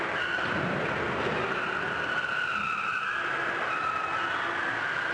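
Combat robots' electric motors whining, a high whine that wavers up and down in pitch over a steady rumbling, scraping noise, with a sharp hit right at the start.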